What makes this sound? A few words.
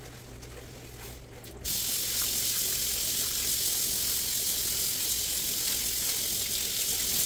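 faucet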